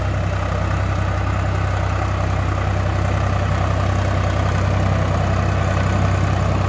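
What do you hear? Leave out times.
Heavy tractor engine idling steadily with a low, regular pulse, laid over toy tractors that make no engine sound themselves.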